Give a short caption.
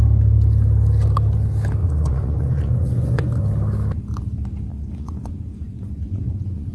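Goats crunching and chewing carrot pieces taken from a hand: a run of small, crisp crunches.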